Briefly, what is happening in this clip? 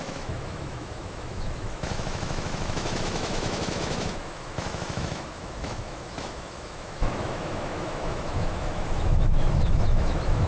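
Outdoor battlefield ambience: distant rapid gunfire crackles over a steady hiss.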